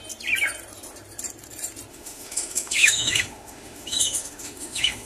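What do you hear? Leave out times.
Budgerigars chirping.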